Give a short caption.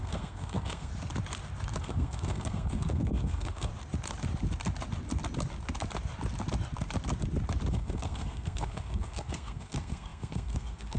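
American Saddlebred's hooves striking a sand arena at the trot: a steady, quick run of hoofbeats.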